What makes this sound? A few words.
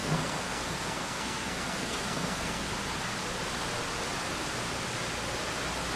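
background noise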